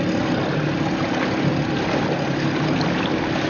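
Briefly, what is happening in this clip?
Small boat's motor running steadily at low speed while the boat reverses, a level hum over an even hiss.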